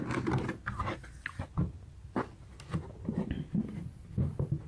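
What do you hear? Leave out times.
Cardboard shoe box and the sneakers inside being handled: irregular knocks, scrapes and rustles as the lid is opened and the shoes are moved about.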